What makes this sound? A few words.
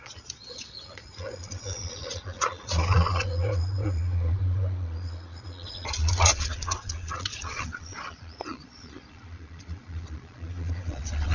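dog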